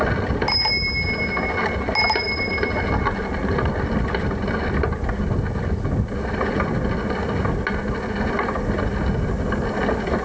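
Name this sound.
bicycle bell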